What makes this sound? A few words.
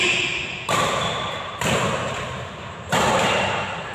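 badminton racket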